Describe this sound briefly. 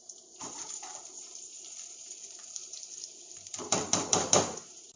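Tempering in hot oil in a stainless steel kadai: a few small pops from mustard seeds.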